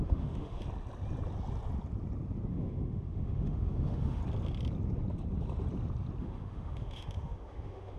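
Wind buffeting the microphone in a dense, uneven low rumble, with water washing in the background. Two brief, faint higher-pitched noises come through about four and a half and six and a half seconds in.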